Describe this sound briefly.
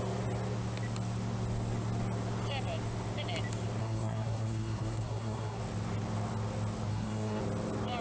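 Electric motor and propeller of a foam radio-control P-51 Mustang in flight: a steady drone that slowly grows louder.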